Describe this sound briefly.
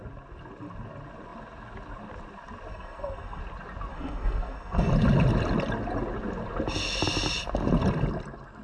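Scuba diver breathing through a regulator underwater.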